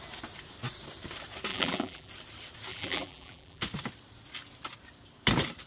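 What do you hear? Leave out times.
Woven bamboo baskets being handled and shifted: rustling and scraping of wicker, with scattered sharp knocks as bamboo pieces and basket rims bump together.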